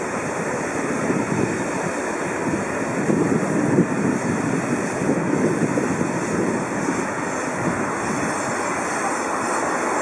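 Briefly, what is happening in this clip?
Freight train of tank and hopper wagons rolling past on the rails.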